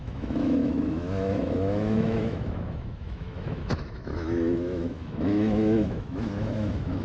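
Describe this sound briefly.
Dirt bike engine revving up and easing off again and again, its pitch climbing in quick sweeps and dropping as the throttle opens and closes while riding.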